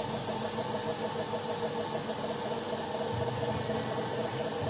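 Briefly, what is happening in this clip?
Compressed-air paint spray gun hissing steadily as it sprays the magenta-violet colour coat onto motorcycle body panels, with a steady motor hum beneath it.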